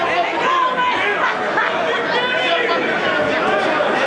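Ringside crowd of spectators talking and shouting over one another, many voices at once with no single voice standing out.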